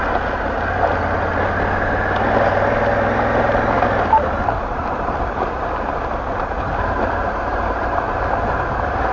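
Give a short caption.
Honda Africa Twin motorcycle's parallel-twin engine running on the road, its low note stepping up or down a few times, under a steady rush of wind and road noise.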